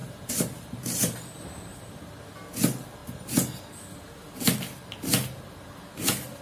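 Kitchen knife slicing an onion on a cutting board: a run of sharp knocks as the blade hits the board, roughly one every half second to a second, with a short pause about one and a half seconds in.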